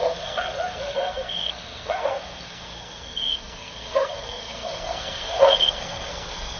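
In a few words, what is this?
animal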